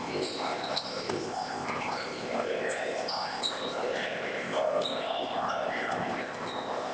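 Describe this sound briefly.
Basketball game in a gym: overlapping voices of spectators and players, a basketball bouncing on the hardwood floor, and short high squeaks of sneakers on the court.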